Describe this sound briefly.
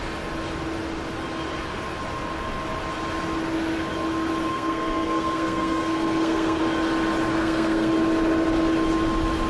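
Boeing 777-300ER's GE90 turbofan engines at takeoff power during the takeoff roll: a steady rumble with a humming engine tone.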